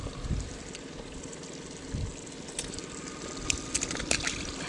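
Wind and water noise around a small metal fishing boat, with two low thumps and a run of light clicks from handling the hooked fish and tackle.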